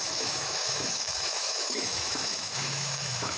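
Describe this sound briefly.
Slices of aubergine frying in hot oil in a kadai, with a spatula moving them about.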